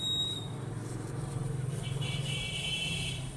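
Tissue rubbing on the glass and metal of a Xerox copier's laser (LD) unit during cleaning, with a brief high squeak near the start and a longer squeak about one and a half seconds in, over a steady low rumble.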